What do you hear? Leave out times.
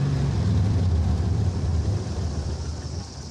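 Pickup truck engine revved with the hood open.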